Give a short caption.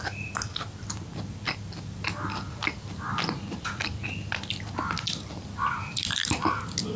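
A child chewing and biting mango jelly close to the microphone: irregular wet mouth clicks and smacks.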